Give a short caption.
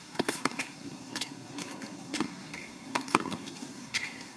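Tennis ball hit back and forth with rackets in a long mini-tennis rally.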